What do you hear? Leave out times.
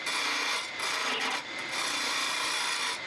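Wood lathe turning a spindle blank while a hand-held turning tool cuts it: a loud hiss of cutting, broken into short strokes as the tool meets and leaves the wood, over the lathe's steady whine.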